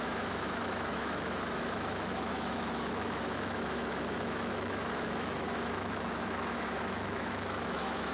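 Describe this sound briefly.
2004 Mahindra 3510 compact tractor's diesel engine running steadily while it drives a 72-inch finishing mower, heard from the operator's seat.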